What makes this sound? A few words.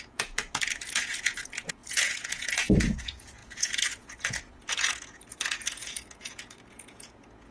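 toy car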